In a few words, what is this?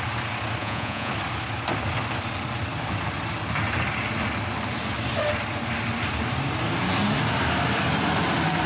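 garbage truck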